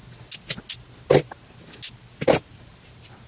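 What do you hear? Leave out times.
Irregular sharp clicks and taps of small plastic gaming pieces being handled and set down on a tabletop: red X-Wing attack dice and miniature ship bases placed by hand, a few dozen separate knocks spread through the whole stretch.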